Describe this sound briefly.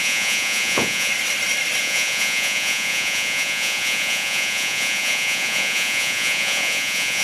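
Sawmill band saw cutting lengthwise through a large log: a steady high whine with a hiss as the blade runs through the wood.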